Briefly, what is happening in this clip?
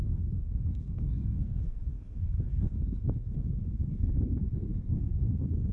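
Wind buffeting the camera's microphone on open water: a loud, uneven low rumble that runs on steadily.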